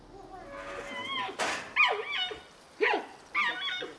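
Giant panda giving a series of short, high bleating calls that rise and fall in pitch, beginning about one and a half seconds in. Bleating of this kind is a panda's breeding-season call.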